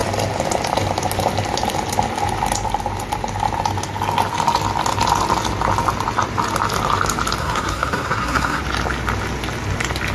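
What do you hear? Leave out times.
Hot Arabic coffee (gahwa) pouring in a steady stream into a metal dallah coffee pot. The splashing tone rises in pitch as the pot fills.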